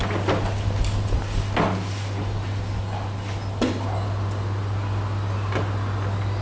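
Plastic back cover of a flat-screen TV being handled and pressed into place: a handful of separate knocks and clicks, the loudest about one and a half seconds in, over a steady low hum.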